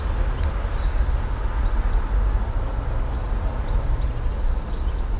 all the mornings of the ... - feb 20 2013 wed
Maribor, Slovenia, 20 February 2013, ~08:00